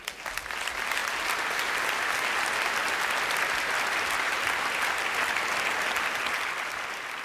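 Large audience applauding, building over the first second, holding steady, then fading and cutting off at the end.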